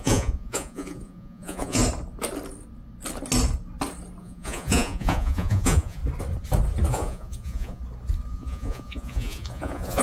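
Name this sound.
dog ball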